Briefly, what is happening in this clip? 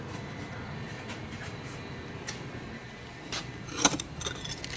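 Scattered light metallic clicks and clinks as the serpentine belt and a wrench are handled around the engine's pulleys.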